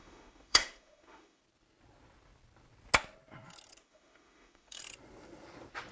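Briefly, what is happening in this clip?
Head bolts on a BMW M54 inline-six cylinder head being cracked loose with a long-handled wrench on an E12 socket: about five sharp snaps as bolts break free, with smaller wrench clicks and metal clatter between them.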